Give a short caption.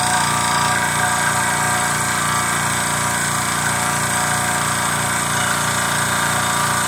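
Hill EC-3000 high-pressure air compressor running under load with a steady pumping rhythm as it fills a carbon fibre air tank toward 250 bar.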